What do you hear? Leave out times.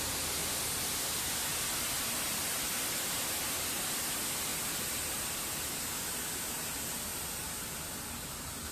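Schwarze A7 Tornado regenerative-air street sweeper running with its blower engaged: a loud, steady rush of air.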